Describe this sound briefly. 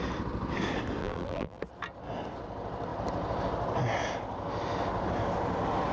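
Yamaha Factor 150's single-cylinder four-stroke engine running at low speed, mixed with wind rush on a helmet camera.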